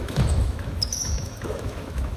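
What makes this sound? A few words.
basketball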